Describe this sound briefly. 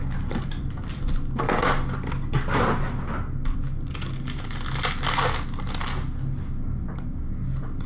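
Trading-card packaging being torn open and crinkled by hand, in several short tearing bursts among light clicks and shuffles of cards being handled.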